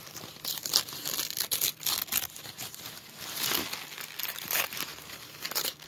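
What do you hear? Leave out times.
Subway sandwich wrapper paper crumpled and torn by hand, in irregular bursts of crinkling and ripping with a few short pauses.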